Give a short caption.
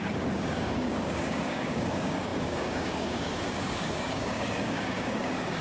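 An electric locomotive's horn sounds in two long blasts as the train approaches.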